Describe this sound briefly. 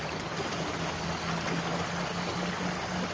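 Stream water running steadily out of a stone culvert, a continuous rushing.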